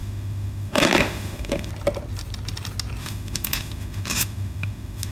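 A single sharp metallic clink about half a second in, as a steel valve-body bolt is set down on the transmission case, followed by faint scattered clicks and rustling from gloved hands handling the bolts.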